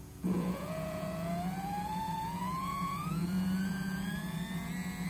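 Stepper motor starting up suddenly and whining, the whine rising steadily in pitch as the speed knob is turned up, over a steady low hum. Near the end a second, lower whine begins climbing.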